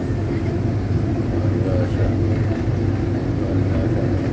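Steady low drone of a passenger ferry's engines under way, heard inside the seating cabin.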